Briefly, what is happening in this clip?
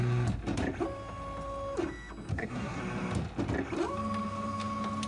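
MakerBot Replicator+ 3D printer's stepper motors moving the axes into position as it gets ready to print: a series of whining moves with clicks between them, each whine rising as it starts and falling as it stops.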